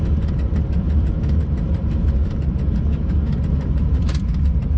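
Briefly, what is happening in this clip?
Steady low rumble of a freight locomotive running, heard from inside its cab.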